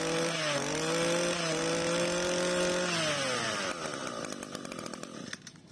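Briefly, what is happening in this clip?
Kioritz (Echo) SRM2320 brush cutter's 23cc two-stroke engine running.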